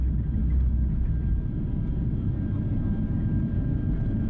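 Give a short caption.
Steady jet-engine and airflow noise heard inside the cabin of a Boeing 757-300 airliner: a dense low rumble with a few constant whining tones on top.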